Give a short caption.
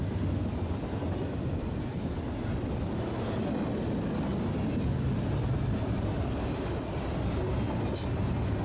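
Double-stack container train's well cars passing: a steady loud rumble and rattle of steel wheels on the rails, with sharp clicks and clanks at irregular intervals.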